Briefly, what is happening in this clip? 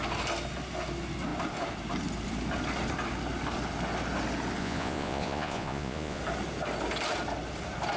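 Heavy earthmoving machinery at work: a diesel engine runs steadily under irregular metallic clanks and knocks.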